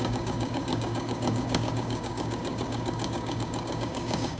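Brother Innov-is 40e electric sewing machine stitching a seam through fabric: a steady motor hum with rapid, even needle ticking, stopping a little over four seconds in.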